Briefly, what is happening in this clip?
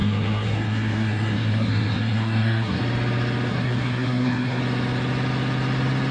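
Diesel Chevrolet Silverado pickup idling.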